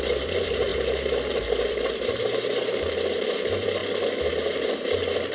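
Steady mechanical running noise: a dense whirring clatter over a low hum that shifts in pitch every fraction of a second.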